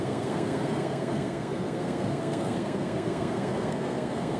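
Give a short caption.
Cabin noise of an Embraer E-175's General Electric CF34-8E turbofan engines and airflow during the climb after takeoff.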